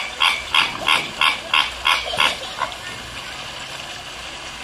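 An animal calling: a rapid series of about nine short, pitched calls, roughly three a second, growing weaker and stopping after about two and a half seconds.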